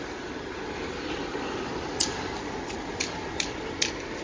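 Electric blower fans of a Gemmy inflatable haunted castle running with a steady whooshing hum, keeping the inflatable up. A run of light ticks, roughly two a second, comes in about two seconds in.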